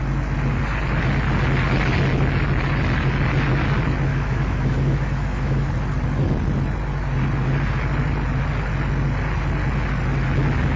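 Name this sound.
wind noise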